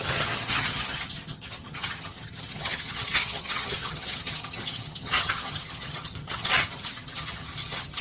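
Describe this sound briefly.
Oreo cookies being pounded and crushed into crumbs in a glass bowl with a hand tool: irregular crunching and knocking.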